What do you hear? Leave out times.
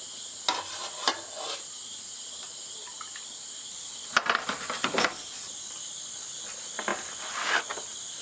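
Steady chorus of crickets and other insects, broken by irregular sharp knocks, some single and some in quick clusters.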